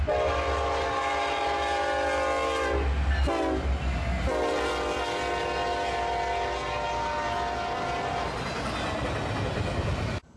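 Locomotive air horn sounding two long chord blasts over the rumble of a passing train. The horn dips in pitch between the blasts, and the sound cuts off abruptly near the end.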